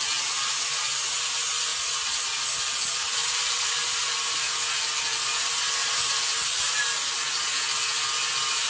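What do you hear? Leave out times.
Handheld electric angle grinder with an abrasive disc grinding the face of a steel plate, running steadily with a constant motor whine under the rasping hiss of the disc on the metal.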